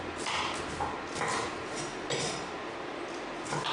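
Kitchen knife chopping onion on a cutting board: about five sharp knocks of the blade against the board, spaced unevenly.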